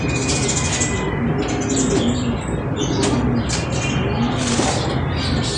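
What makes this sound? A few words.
pigeon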